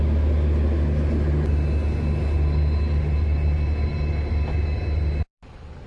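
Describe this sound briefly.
Train at a station platform: a steady low rumble with a slow, regular throb.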